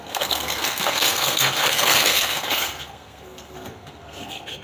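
Plastic Maggi instant-noodle wrapper crinkling as it is handled and crumpled. It dies down about three seconds in.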